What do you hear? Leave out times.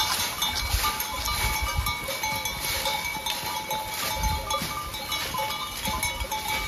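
A herd of goats walking over dry fallen leaves: many hooves and steps crackling the leaves, with the goats' bells ringing steadily throughout.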